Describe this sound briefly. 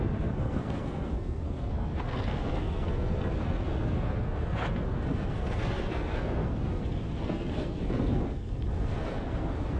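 Wind buffeting the action camera's microphone as the skier moves downhill, with skis hissing and scraping over packed, groomed snow through turns.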